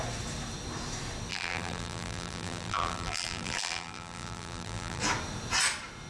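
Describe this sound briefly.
Clamps on a homemade angle-iron sheet metal brake being loosened and moved back: irregular metallic knocks, clanks and clicks, some ringing briefly.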